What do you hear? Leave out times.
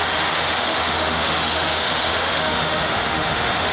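Twin Garrett TPE331 turboprops of a Fairchild Swearingen Metro III taxiing, a steady propeller drone made of several even tones.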